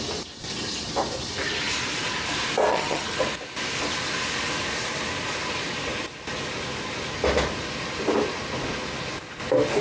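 Diced raw chicken sizzling steadily as it sears in hot chicken fat in a stainless steel pot. It is stirred with a silicone spatula, with a few brief louder sounds about 2.5 and 7.2 seconds in and near the end.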